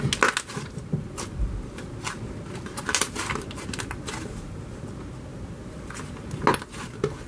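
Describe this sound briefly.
Thick, buttery clay slime being kneaded and squeezed by hand, giving irregular sharp clicks and pops with softer crackling between them.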